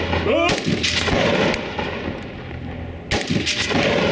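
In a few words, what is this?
rifle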